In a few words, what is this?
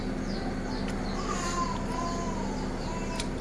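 bird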